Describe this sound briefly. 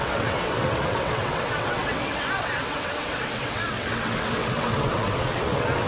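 Large indoor fountain's water jets and cascades rushing steadily.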